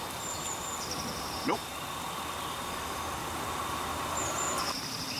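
Steady outdoor background noise with a few short, faint high-pitched chirps over it.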